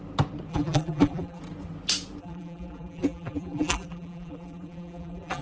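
Clacks and knocks of a metal espresso portafilter being handled and locked into an espresso machine's group head: a quick cluster about half a second in, then single sharp clicks every second or so, over a steady low hum.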